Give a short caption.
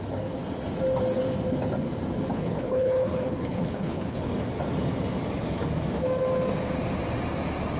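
Two-car Tatra T3 tram running on street rails through a curve.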